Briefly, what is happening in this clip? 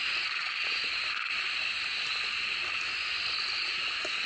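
Okinawa narrow-mouthed frog calling.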